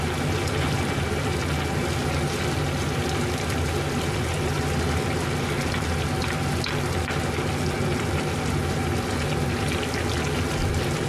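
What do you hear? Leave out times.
Sukiyaki broth simmering in a shallow pot on a gas burner, with a ladle scooping broth and pouring it back over the vegetables and beef, over a steady low hum.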